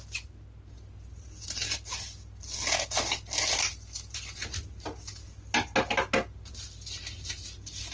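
A padded plastic mailer being handled and torn open by hand: short, scattered bursts of crinkling and tearing with quiet gaps between.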